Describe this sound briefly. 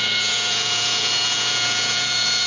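Table saw running and ripping a thick hardwood board as it is fed through with a push stick. A steady whine from the blade and motor sounds under the noise of the cut.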